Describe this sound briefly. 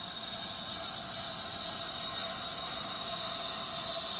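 BR Standard Class 7MT 'Britannia' 4-6-2 steam locomotive No. 70013 running slowly in with its train, with a steady hiss of steam over the low rumble of wheels on rail.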